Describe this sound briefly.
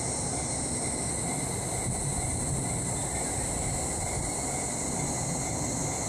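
Railway level-crossing warning bell ringing steadily while the crossing is closed, over insects buzzing high and steady. A low rumble sits underneath.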